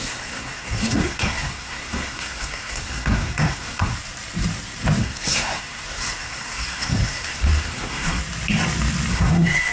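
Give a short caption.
Minced beef and red onions frying in a large pan: a steady sizzle, broken by scattered sharp clicks and pops and an occasional knock.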